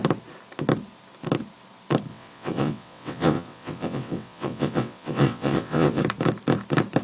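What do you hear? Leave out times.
Fingernails and fingertips tapping rapidly on a hard tabletop in fast, rolling runs of taps.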